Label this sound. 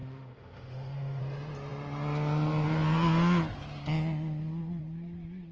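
rally car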